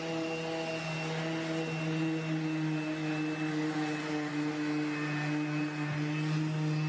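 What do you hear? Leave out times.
DeWalt random orbit sander running against a painted boat deck edge: a steady motor hum with a high thin whine over a sanding hiss.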